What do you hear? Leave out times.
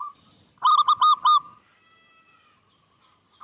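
Caged zebra doves (perkutut) cooing back and forth, about a dozen short phrases of rapid coos, a few of them much louder than the rest.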